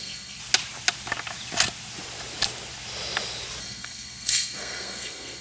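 Light clicks and knocks from a Lee-Enfield No. 4 Mk I rifle being handled, scattered through the quiet. The sharpest click comes about three-quarters of the way through.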